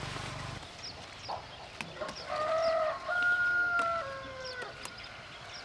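A rooster crowing once, a stepped cock-a-doodle-doo lasting about three seconds and starting about one and a half seconds in.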